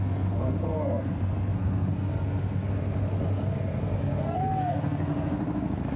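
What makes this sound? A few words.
motorcycle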